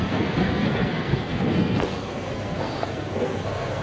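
Wind buffeting the microphone over a low steady rumble, with one sharp click about two seconds in.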